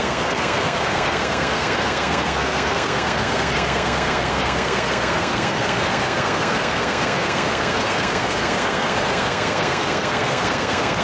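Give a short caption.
Floodwater of the Katerles river rushing fast and steadily, a loud even roar of water.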